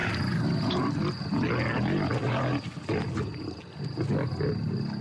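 Several lions growling over a carcass as they feed, in irregular surges that rise and fall, typical of the aggression lions show when eating together.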